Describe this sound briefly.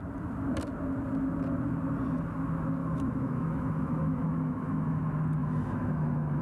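Steady rumble of road traffic with a low engine hum that shifts in pitch now and then.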